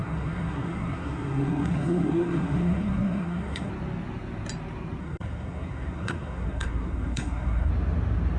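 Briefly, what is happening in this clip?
Metal spoon clinking against a glass mug as chia seeds are stirred into water, a dozen or so separate light clinks.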